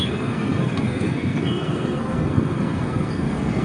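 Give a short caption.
Road traffic running steadily.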